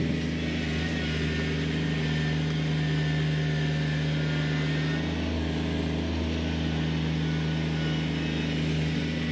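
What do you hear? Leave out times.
Kubota BX23S subcompact tractor's three-cylinder diesel engine running steadily as the machine manoeuvres and works its loader, its pitch shifting a few times as the load changes.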